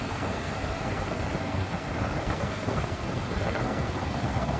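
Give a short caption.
Motorboat running steadily at speed across open water: engine drone under the rush of the churning wake, with wind buffeting the microphone.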